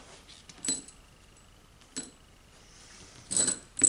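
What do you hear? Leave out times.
Long steel nails clinking and tapping against one another as they are picked out of a loose pile and laid into bundles: a scatter of light metallic clinks.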